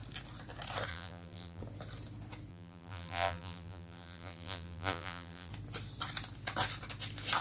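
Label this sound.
paper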